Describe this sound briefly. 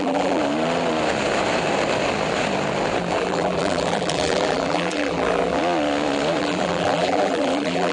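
Motocross dirt bike engine revving hard and easing off over and over under racing throttle, its pitch climbing and falling with each run up the gears, heard close up from the rider's helmet with rushing wind noise.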